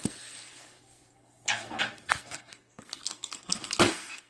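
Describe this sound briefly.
Cardboard box being opened by hand: packing tape slit with a screwdriver and torn, cardboard flaps scraping and rustling, and plastic wrapping crinkling. The noise comes in irregular bursts with a few sharp knocks.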